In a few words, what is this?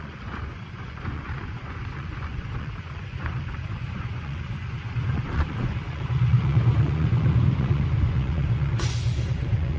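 truck engine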